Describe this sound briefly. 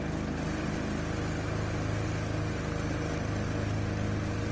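Briggs & Stratton 24 hp Intek V-twin engine running steadily on a zero-turn mower while it mows grass.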